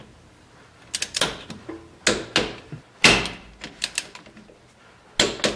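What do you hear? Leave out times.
Torque wrench ratcheting in about five short bursts of sharp clicks as the differential cover bolts are run down to 30 foot-pounds.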